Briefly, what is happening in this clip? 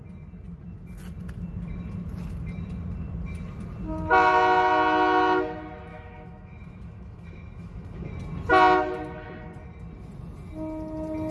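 Diesel locomotive air horn sounding a chord of several notes in the grade-crossing pattern.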